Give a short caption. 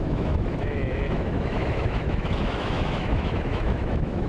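Strong wind buffeting the camcorder microphone over the rush of breaking waves and rough sea around a small sailing boat in heavy weather.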